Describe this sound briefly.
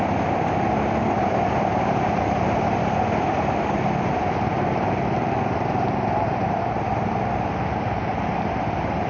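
Steady noise of a motorbike ride through floodwater: engine running, with tyres spraying through water on the road, all blending into one even wash.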